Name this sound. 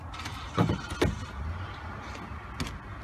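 window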